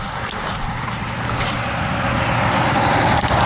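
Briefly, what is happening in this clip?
A motor vehicle passes.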